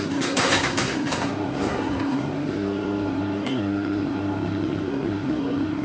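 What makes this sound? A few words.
drawer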